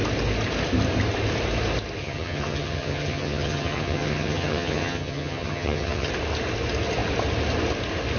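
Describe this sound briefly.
Heavy rain falling steadily and pouring off a roof edge in a continuous wash.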